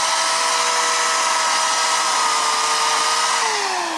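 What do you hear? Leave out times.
A cordless drill whines as it drives a long screw into a fence board, its pitch dipping a few times under load.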